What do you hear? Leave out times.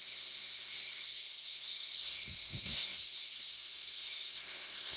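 Handheld Porter-Cable router running, a steady high hiss with a thin whine, while it is guided around the recess it has cut in a poplar door frame.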